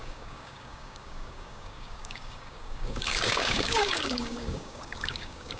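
A loud rush and splash of creek water right at the microphone about three seconds in, as the camera nearly dips into the creek. A short exclamation falling in pitch follows.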